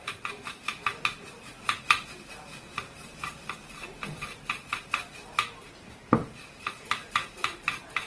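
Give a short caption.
A paintbrush stirring paint in a well of a plastic stacking palette, mixing blue and yellow into green: faint, quick, irregular clicks as the brush knocks against the plastic.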